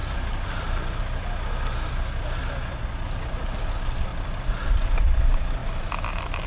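Low, steady rumble of a vehicle engine running nearby, swelling louder for about a second around five seconds in.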